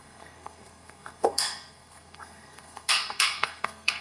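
A metal spoon clinking and scraping against a bowl while working candy dough: a single clink about one and a half seconds in, then a quick run of taps and scrapes near the end.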